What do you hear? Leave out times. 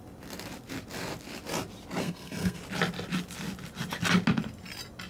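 Serrated bread knife sawing back and forth through the crust of a loaf of white sandwich bread on a wooden cutting board, a quick run of rasping strokes that gets loudest as the blade comes through the bottom.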